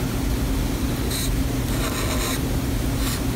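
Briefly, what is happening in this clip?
Fountain pen nib scratching faintly across paper, stroke by stroke, as large characters are written by hand. The strokes come in separate short scrapes.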